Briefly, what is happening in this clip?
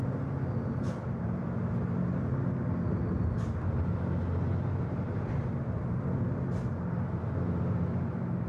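Steady drone of a vehicle's engine and tyre noise heard from inside the cabin while driving along a highway, with a few short clicks and knocks scattered through it.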